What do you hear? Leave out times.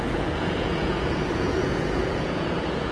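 Avanti West Coast Class 390 Pendolino electric train arriving along the platform. Its wheels give a steady rumble on the rails, with faint high whines over it.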